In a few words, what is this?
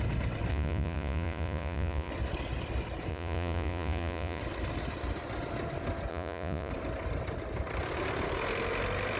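tractor engine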